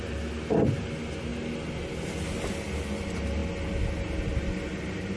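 Steady low rumble with a faint mechanical hum throughout, and one dull thump about half a second in.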